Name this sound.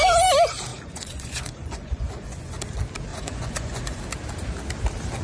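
animal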